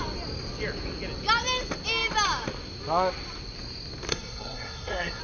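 Girls' voices calling and cheering at a distance across a softball field, high-pitched and rising, over a steady high thin trill. A couple of faint clicks sound in the middle.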